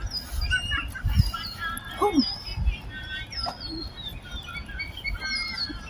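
Birds chirping and calling, with many short falling whistles scattered through, under irregular low thumps from the phone being carried while walking.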